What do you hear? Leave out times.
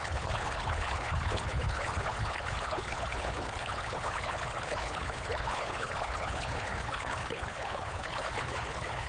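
Steady trickling and bubbling of water in a home aquarium, with many small ticks of popping bubbles or falling drops and a low rumble underneath.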